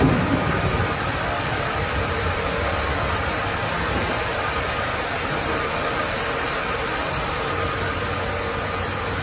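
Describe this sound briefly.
Carriage sawmill running: a band-saw headrig's steady whir with a faint hum, while the log carriage travels on its rails.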